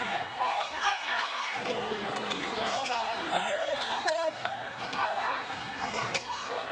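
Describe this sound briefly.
Crowd voices and shouting echoing through a gymnasium, with a basketball bouncing on the hardwood floor.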